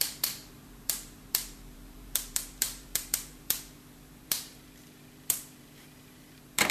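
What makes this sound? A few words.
tapping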